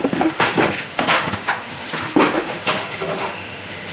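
Irregular clicks, knocks and rustles of okra pods and white cardboard export cartons being handled. The loudest knocks come about one and a quarter seconds in and again at about two and a half seconds.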